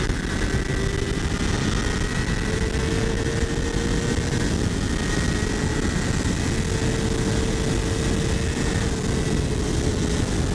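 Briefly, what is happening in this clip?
Yamaha YZF-R6 inline-four engine accelerating hard. Its note rises, dips briefly.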